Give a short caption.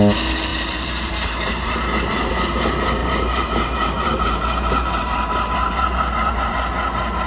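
HO-scale model freight train running slowly along the track: a steady mechanical whir of the train's motor and wheels on the rails.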